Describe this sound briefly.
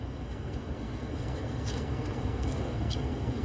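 Plastic cordless-phone handset casings being handled, giving scattered light clicks and taps.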